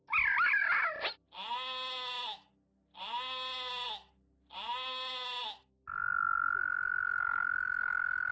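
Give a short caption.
A red fox's wavering, high-pitched cries, two of them.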